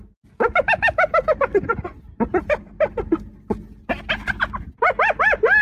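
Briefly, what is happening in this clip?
Spotted hyena giggling.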